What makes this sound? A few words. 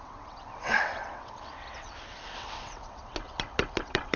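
clicks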